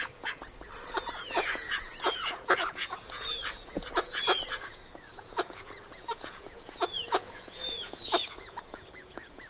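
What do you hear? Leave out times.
Waterfowl calling.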